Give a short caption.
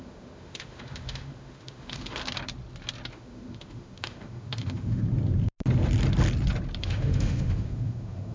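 Volkswagen Vento's 1.2 TSI engine and tyres driving along a winding road: a steady engine hum and road rumble with scattered light clicks and knocks.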